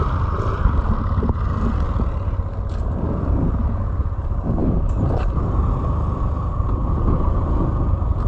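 An engine running steadily, with a constant low rumble and a steady hum.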